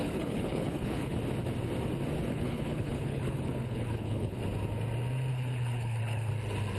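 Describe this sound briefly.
Riley 12/4 Special's four-cylinder engine running hard at racing speed, heard from on board with heavy rushing noise from the wind.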